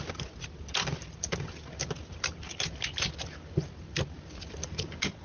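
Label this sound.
slime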